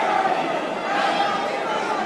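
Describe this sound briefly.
Many overlapping voices of a crowd chattering and calling out in a large, echoing hall.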